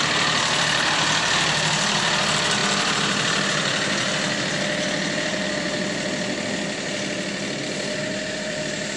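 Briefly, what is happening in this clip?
A Kioti tractor's diesel engine running steadily.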